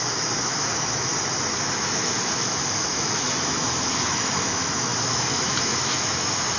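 Steady high-pitched chorus of forest insects, an unbroken hiss, over a low steady hum.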